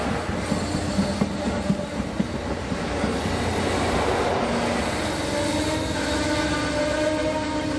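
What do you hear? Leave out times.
Shore Line East push-pull diesel passenger train arriving at a station, cab car first.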